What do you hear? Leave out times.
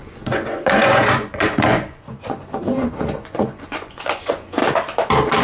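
Plastic and cardboard toy packaging being handled and opened: irregular crinkling and rustling with scattered clicks and taps.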